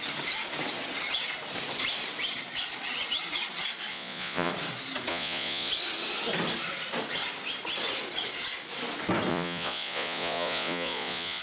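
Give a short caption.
Radio-controlled monster trucks racing: motors and drivetrains whining and tyres scrubbing on concrete, starting suddenly at the launch. Several knocks come as the trucks hit and come down off the wooden ramps.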